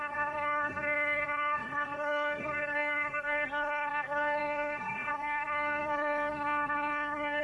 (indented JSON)
{
  "title": "Ghent, Belgium - Sint-Baafs organ tuning Tuesday 30 June 2015",
  "date": "2015-06-30 13:32:00",
  "description": "walking into St. Baafskathedraal while the big organ is being tuned. listening to small snippets of conversation in various languages. then walking out.",
  "latitude": "51.05",
  "longitude": "3.73",
  "altitude": "17",
  "timezone": "Europe/Brussels"
}